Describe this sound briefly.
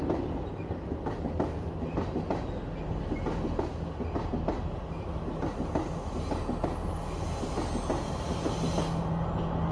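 Blue diesel passenger train passing close by on a curve: its engine drones as it approaches.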